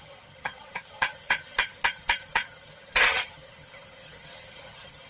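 A run of about eight light, ringing metal taps, three or four a second, then a short, louder metallic clatter. This is the handling and tapping of pistons, connecting rods and bearing caps being fitted into a six-cylinder diesel engine block.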